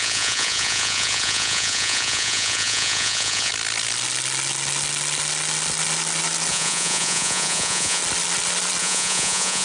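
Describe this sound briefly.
Jaguar 5.3 V12 engine turning a 90-inch propeller on a test stand, running steadily.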